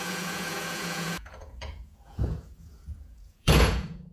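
A steady machine hum that cuts off about one and a half seconds in. Near the end, a hammer strikes the steel screwdriver shank clamped in a vise once: a sharp metallic blow that rings briefly as it dies away.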